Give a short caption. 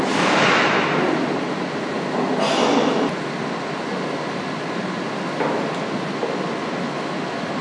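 Steady mechanical rumble of the hoist lifting the telescope mirror in its cell.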